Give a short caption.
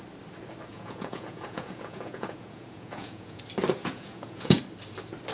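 A cat wrestling a feather wand toy on sofa cushions: soft rustling and patting of paws and feathers, with scattered light clicks and one sharper click late on.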